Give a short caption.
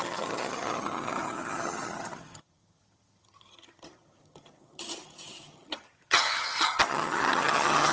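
Skateboard runs at handrail spots.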